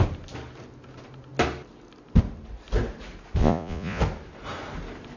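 A person moving about, making a string of sharp knocks and thumps, about six, spaced irregularly a half-second to a second apart.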